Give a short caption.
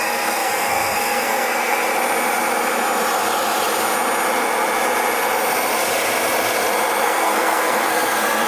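4x24 belt sander running under load as it sands wood in back-and-forth passes.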